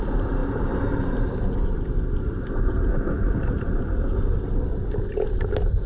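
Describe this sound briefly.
Steady low underwater rumble.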